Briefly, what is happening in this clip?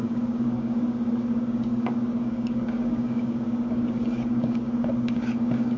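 A steady low electrical hum throughout, with a few light clicks and taps as a silicone spatula scrapes egg mixture and shredded cheese from a plastic bowl into a nonstick skillet.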